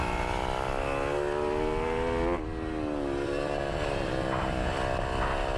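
IMR GP20 pit bike engine pulling hard through the gears, revs climbing, dropping at an upshift about two and a half seconds in, then climbing again.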